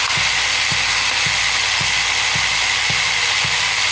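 Two HO slot car motors, an Auto World X-Traction and a Tyco 440 narrow pan chassis, running steadily at about 8 volts on a bench dyno: a steady whine and hiss with a light tick about twice a second.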